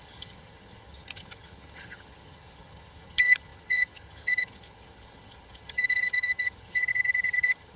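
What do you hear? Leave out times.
Digging in forest soil and leaf litter: a run of scraping, crunching strokes.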